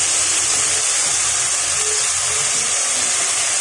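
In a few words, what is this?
frying onions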